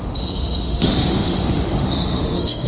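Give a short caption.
A basketball bouncing and thudding on a court during play, several separate hits, with short high squeaks.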